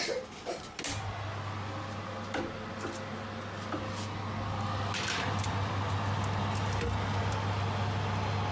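Oven door opening with a few clunks, then a steady low hum, and the metal baking tray knocking and scraping as it is slid onto the oven rack, loudest about five seconds in.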